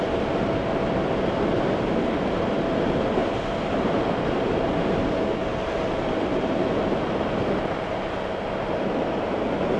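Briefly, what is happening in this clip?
Honda Bros 160's single-cylinder four-stroke engine running at a steady cruising speed, with heavy wind rush over the action camera's microphone. The engine holds one steady tone, with no gear changes or revving.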